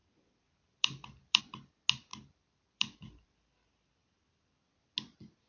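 Push buttons on an RF Explorer handheld spectrum analyzer's keypad clicking as they are pressed and released, each press a quick double click. There are four presses in quick succession early on and one more near the end.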